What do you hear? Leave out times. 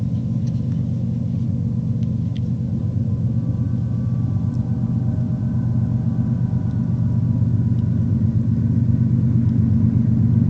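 GE ES44C4 diesel locomotive hauling a double-stack container train, approaching and drawing level: a low engine rumble that grows steadily louder.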